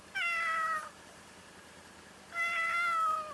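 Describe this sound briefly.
Meowing.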